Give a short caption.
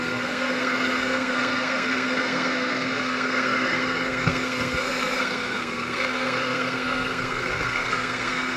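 Personal watercraft engine running at high revs to drive a Flyboard's water jets: a steady hum over rushing water, its pitch stepping up slightly a few times.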